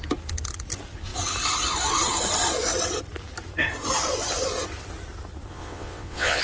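Spinning reel being cranked in two spells of soft whirring, each a second or so long, while a flounder is reeled in; a few light clicks near the start and a short burst of noise near the end.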